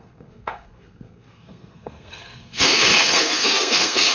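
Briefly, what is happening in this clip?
Hand tools, a tap and tap wrench, clinking and knocking against a cast-iron engine block as they are picked up and set down.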